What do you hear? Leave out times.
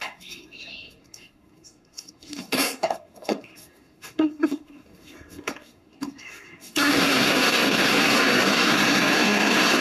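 Clinks and knocks of Oreo biscuits and a steel mixer-grinder jar being handled and set on its base.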